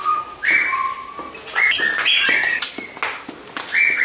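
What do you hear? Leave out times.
A person whistling a short tune in clear held notes, mostly in pairs where a higher note steps down to a lower one.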